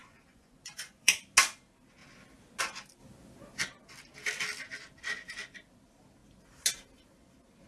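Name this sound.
computer case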